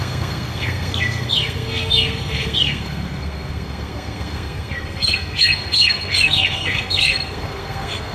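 A bird calling outdoors in two bursts of quick, sharp chirps, each note falling in pitch: the first burst about a second in, the second, louder one about five seconds in. A steady low rumble runs underneath.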